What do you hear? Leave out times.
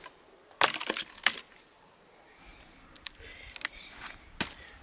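Dry dead branches and twigs being snapped by hand: a series of sharp cracks and splintering with rustling of twigs between.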